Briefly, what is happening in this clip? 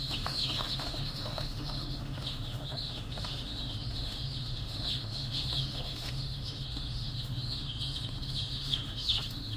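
A brood of baby chicks peeping without pause, many high-pitched cheeps overlapping one another, over a steady low hum.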